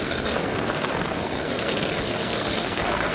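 Steady wind rush on the microphone of an action camera mounted on a road bike riding at race speed.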